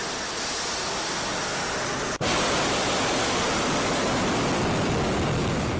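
Ballistic missile's solid-fuel rocket motor at launch from a rail car: a loud, steady rushing noise that starts abruptly, breaks off for an instant about two and a half seconds in, and resumes a little louder.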